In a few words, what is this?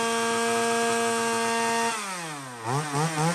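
chainsaw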